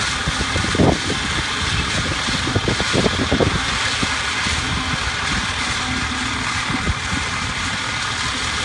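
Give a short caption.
Swaraj 855 tractor's three-cylinder diesel engine powering a Shaktiman fodder harvester as it chops standing corn for silage: a steady drone with a steady hum.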